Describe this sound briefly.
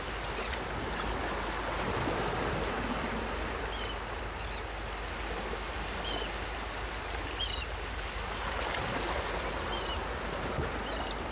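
Waterside ambience.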